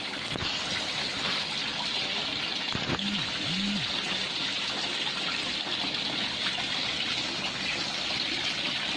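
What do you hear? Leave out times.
Garden fish-pond fountain: water pouring from a spout into the pond, a steady splashing trickle.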